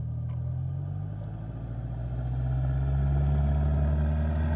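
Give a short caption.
Cessna 172 single-engine propeller plane taking off.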